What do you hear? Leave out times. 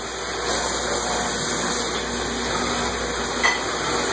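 Steady rushing noise of running water with a faint low hum underneath, as in a working commercial dishwashing area.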